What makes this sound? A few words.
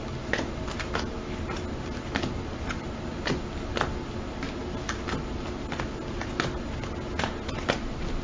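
clicks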